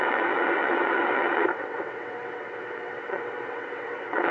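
Static hiss from a Uniden Bearcat 980 CB radio's speaker on channel 28 AM, the 11-metre band open for distant skip. The hiss drops abruptly to a softer level with a faint steady tone after about a second and a half, then jumps back up loud near the end.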